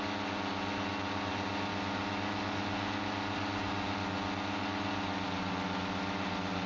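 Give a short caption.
Paramotor engine and propeller running steadily in flight, with a rush of air.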